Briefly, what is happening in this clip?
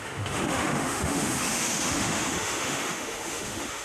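Rushing, splashing water at water-park rides: water running down a slide, in short clips that change abruptly.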